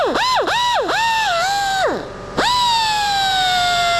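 Die grinder with a thin 3-inch cut-off wheel, triggered in several quick bursts, each whining up in pitch and winding down, then held on with its whine sagging slowly in pitch as it cuts sheet steel.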